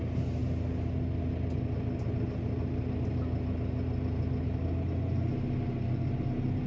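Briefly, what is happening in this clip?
Deutz-Fahr Agrotron 6165.4 tractor's diesel engine heard from inside the cab: a few clicks and a short beep.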